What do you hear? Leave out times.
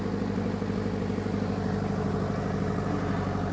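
Ford Major tractor engine running steadily in low gear on a slow descent.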